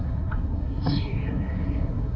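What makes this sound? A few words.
bird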